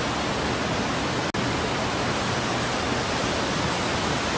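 Torrent of floodwater rushing through a parking garage: a steady, dense rushing noise, broken by a split-second gap about one and a half seconds in.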